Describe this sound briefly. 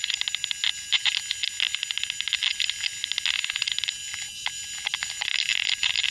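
A fast, faint run of computer mouse and keyboard clicks, sped up along with the screen recording.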